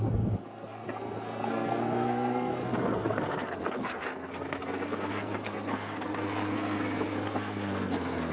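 Nissan SR20 four-cylinder engine in a stripped, caged car, heard on the move from inside the open cockpit with wind on the microphone. The engine pitch rises about one and a half seconds in as it accelerates, holds steady, then falls near the end as it slows.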